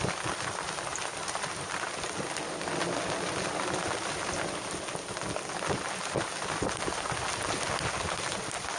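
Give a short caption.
Rain falling in a thunderstorm: a steady hiss with many sharp drop impacts scattered through it.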